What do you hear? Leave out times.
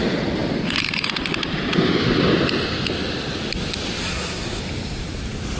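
Ocean surf and wind rumbling on the microphone.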